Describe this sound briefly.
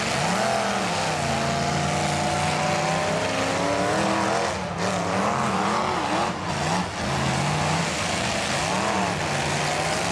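Demolition derby truck engines revving hard, their pitch rising and falling again and again as the trucks push against each other, over a steady roar of noise.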